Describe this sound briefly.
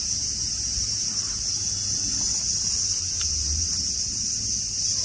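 Steady high-pitched chorus of summer cicadas, with a low rumble underneath.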